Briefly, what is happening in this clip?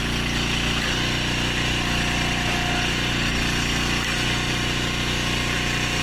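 Small gas engine of a hydraulic log splitter running steadily while its ram is worked.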